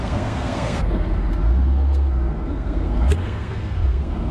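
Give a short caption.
Highway traffic noise as trucks and cars pass.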